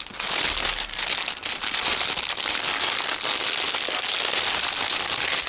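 Clear plastic bag of diamond-painting drill packets being handled and opened, crinkling and crackling with many sharp crackles.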